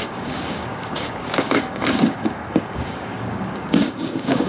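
Cardboard shipping boxes being handled and opened: irregular knocks, scrapes and rustles, with a sharper knock about four seconds in.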